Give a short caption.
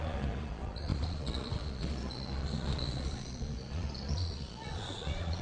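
Basketball game sounds: a ball bouncing on the wooden court, players' shoes squeaking and players' voices calling out, all echoing in a large hall.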